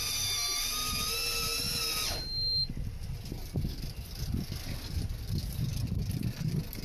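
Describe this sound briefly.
Electric fishing reel motor whining steadily as it winds in line from a deep drop, its pitch wavering slightly under load.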